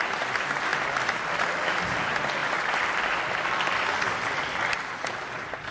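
Audience applauding steadily, a dense mass of clapping that fades away over the last couple of seconds.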